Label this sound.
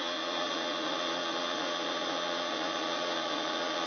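milling machine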